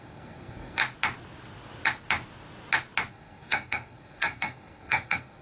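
Torque wrench clicking in quick pairs, about one pair every second, as it turns a hex shaft that is slipping in its wooden dowel at about 110 inch-pounds: the shaft's hold in the wood has given way.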